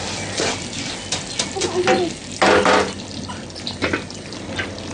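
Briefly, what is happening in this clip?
A spatula stirring fried rice through hot sugar syrup in a pan for burfi: a run of short scrapes and clatters against the pan.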